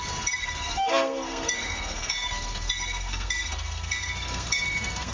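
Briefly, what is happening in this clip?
Small diesel switcher locomotive running as it passes, sounding two short horn blasts.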